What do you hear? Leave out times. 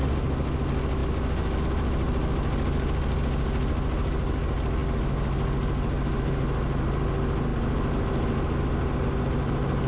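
Helicopter turbine/piston engine and main rotor running steadily, heard from inside the cabin as a constant low, humming drone.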